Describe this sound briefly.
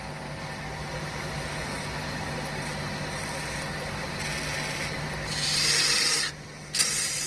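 A small electric power tool is switched on with a couple of clicks and runs up to a steady motor hum.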